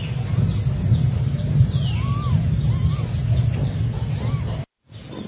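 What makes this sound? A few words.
bird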